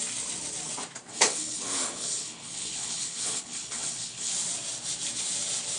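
Gloved hands rubbing and scrubbing shampoo through hair: a scratchy rubbing that rises and falls with the strokes. A single sharp click comes about a second in.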